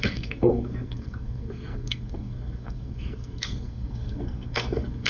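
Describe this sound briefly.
A person chewing a mouthful of soft sandwich, a bun with peanut butter, jelly, whipped cream and ketchup: faint, scattered wet mouth clicks and smacks, close to the microphone.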